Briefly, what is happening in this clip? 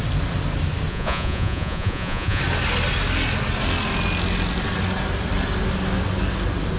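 Outdoor road-traffic noise: a steady low rumble of motor vehicles.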